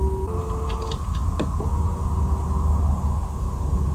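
Electric seat-adjustment motors of a Mercedes-AMG GT 4-door coupe's power seat running faintly with a steady whine. The pitch shifts as a different adjustment is selected, and the motors stop for about half a second a little after a second in, then run again. Light clicks of the door-mounted seat switches come in between.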